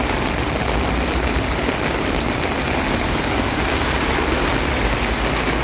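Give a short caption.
Heavy rain pouring steadily onto a flooded street, an even hiss that does not let up, with a low rumble underneath.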